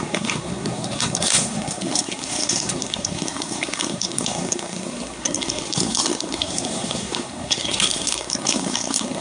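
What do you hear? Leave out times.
A cat purring steadily, with quick, irregular wet clicks and smacks of kittens feeding.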